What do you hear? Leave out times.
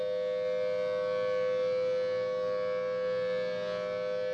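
Thunderbolt 1000T civil defense siren sounding a steady tone without rising or falling in pitch.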